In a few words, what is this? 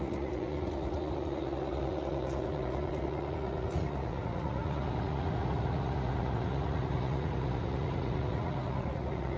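truck engine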